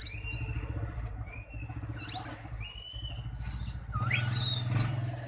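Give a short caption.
Baby Javan langurs squealing.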